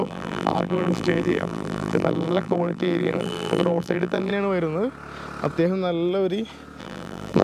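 A man talking, with the low engine sound of a passing motorbike underneath through the first half.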